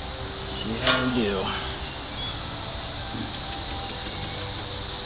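Steady, high-pitched insect chorus, like crickets, with a brief pitched call that rises and falls about a second in.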